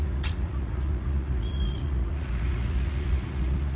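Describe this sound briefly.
Steady low outdoor rumble.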